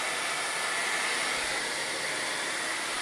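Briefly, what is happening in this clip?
Hand-held hair dryer with a diffuser attachment blowing steadily on a dog's fur, a constant rushing whoosh.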